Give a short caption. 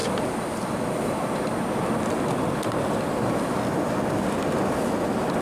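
Steady engine and road noise heard inside a car cabin while driving slowly through a blizzard, with wind against the car and a few faint scattered ticks.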